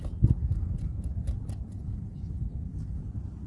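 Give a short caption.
Kitchen knife cutting eggplant held in the hand: a string of short sharp clicks and snips of the blade through the skin and flesh.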